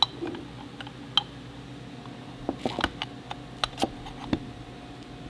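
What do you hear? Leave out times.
Metal parts of a home-built hydraulic handbrake (handle tube, pivot bolt and aluminium enclosure) clinking and tapping as they are fitted together by hand.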